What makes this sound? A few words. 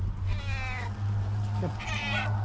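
cat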